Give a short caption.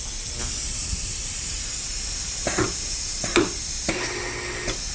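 Pneumatic tamp label applicator (Take-A-Label TAL-3100T) coming under compressed air.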